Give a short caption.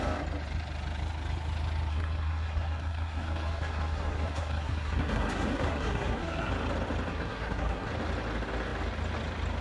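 Engine of a truck-mounted crane running steadily with a low drone, powering the crane boom as it lifts and swings a bundle of granite slabs.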